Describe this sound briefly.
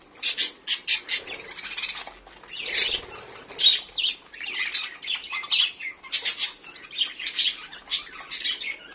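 A flock of caged budgerigars chattering.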